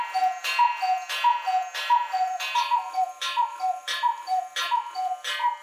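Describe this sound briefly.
Mechanical Black Forest cuckoo clock striking: faint ticking.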